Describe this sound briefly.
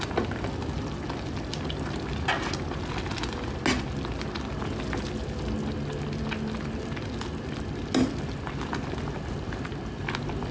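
Metal ladle stirring a pot of hot sotanghon noodle soup: a steady faint hiss of the simmering broth, with scattered clinks of the ladle against the pot.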